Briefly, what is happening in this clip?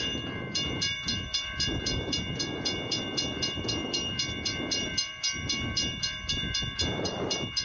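Diesel rumble of an approaching EMD GP40-2 locomotive, its turbocharged V16 two-stroke engine working as it leads a freight train, swelling and easing irregularly. Several steady high-pitched tones sound continuously over it.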